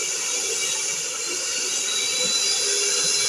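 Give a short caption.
Russell Taylors 3.5 L stand mixer's electric motor running, its whisk spinning in an empty stainless steel bowl: a steady high-pitched whine with hiss.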